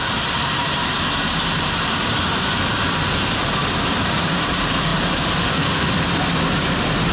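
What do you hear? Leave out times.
LNER A3 Pacific steam locomotive 60103 Flying Scotsman and its train of coaches running through the platform: a steady rolling noise of wheels on rail.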